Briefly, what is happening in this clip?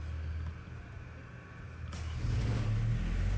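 Zoo ride train's engine running with a low hum.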